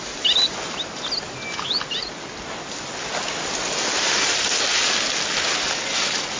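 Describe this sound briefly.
Forest ambience.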